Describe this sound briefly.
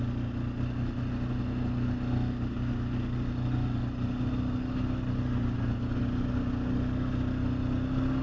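ATV engine running steadily at low speed, an even hum from the machine carrying the camera.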